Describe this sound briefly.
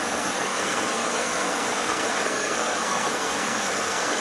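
Propane torch flame burning with a steady hiss while heating a copper pipe fitting to sweat the joint with solder.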